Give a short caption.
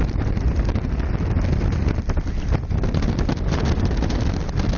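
Strong wind buffeting the microphone: a loud, uneven low rumble that gusts throughout.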